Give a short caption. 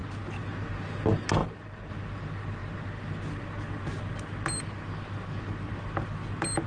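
Hobby LiPo balance charger beeping at each button press as its charge settings are stepped: a single short high beep, another later.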